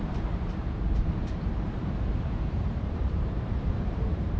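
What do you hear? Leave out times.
Steady low outdoor rumble, with a few faint clicks scattered through it.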